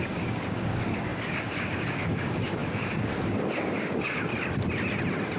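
A large flock of birds wheeling overhead, calling constantly in many overlapping squawks, with a few louder calls standing out, over a steady low rush.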